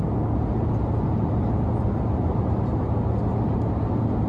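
Steady cabin noise of an Embraer 175 in flight: the even rush of airflow and engine noise, with a constant low hum underneath.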